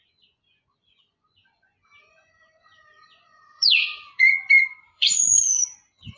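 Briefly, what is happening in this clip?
Chestnut-capped thrush (anis kembang) singing.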